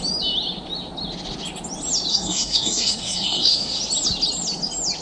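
Several small woodland songbirds singing at once: faint, high, thin whistled notes that slide down in pitch, repeated over and over.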